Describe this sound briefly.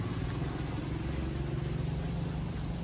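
A motor vehicle engine runs, rising slightly in pitch.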